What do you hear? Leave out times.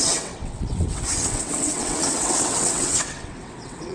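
Large boxed split-type air conditioner being dragged across paving.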